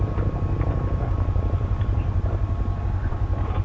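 Bristol Venturi 500 adventure motorcycle running steadily at low speed on a dirt descent, heard as a low rumble mixed with wind noise on the helmet microphone.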